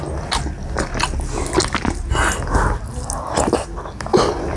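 Close-up mouth sounds of a child eating water-soaked rice by hand: irregular wet chewing and lip-smacking clicks, with one sharper click about four seconds in.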